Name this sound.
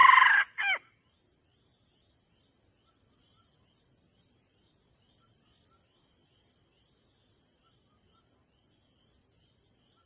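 junglefowl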